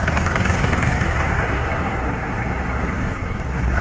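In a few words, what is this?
diesel engine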